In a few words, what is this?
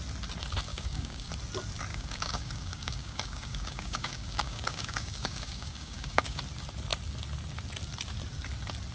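wood fire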